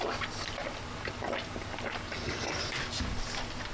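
A person chewing a mouthful of chicken salad with pineapple and strawberry close to the microphone: a run of short, irregular clicks and crackles.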